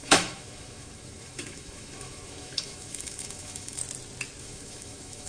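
Vermicelli-coated bread rolls deep-frying in hot oil on medium gas: a steady sizzle with a few small clicks and pops. A sharp click comes just after a brief gap at the start.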